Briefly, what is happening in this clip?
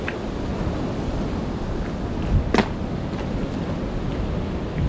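Wind rumbling on the microphone.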